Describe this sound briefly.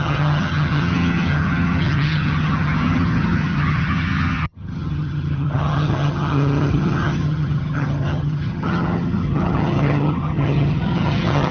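Motocross dirt bike engines revving, rising and falling in pitch again and again as the bikes accelerate and back off through the turns.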